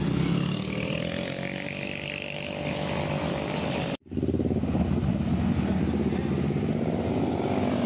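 Road traffic passing close by: car and motorcycle engines, one engine note rising slightly over the first few seconds. The sound cuts out abruptly about four seconds in, then resumes with more engines as a scooter rides past.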